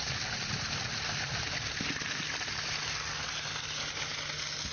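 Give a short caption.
Water gushing steadily from a pipe outlet and splashing onto rocks while a plastic bottle is held under the stream to fill, with a steady low hum underneath.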